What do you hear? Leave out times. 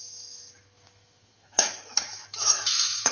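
Clinks of metal pan-gripper tongs on an aluminium kadai, and a rattle of dry-roasted whole spices (coriander seeds, chana dal, cumin, pepper) as they are tipped and scraped out onto a steel plate.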